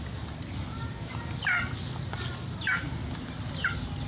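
Chicken calls: three short, high calls about a second apart, each falling in pitch.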